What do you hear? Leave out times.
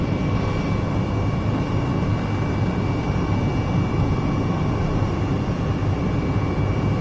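Helicopter in flight, running steadily: a continuous low rumble with a steady high-pitched whine over it.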